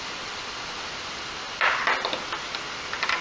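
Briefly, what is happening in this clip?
Steady low hiss with two short clusters of light, sharp clicks.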